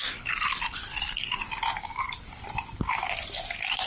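Potato chips being crunched and chewed close to the microphone, in irregular crisp crackles.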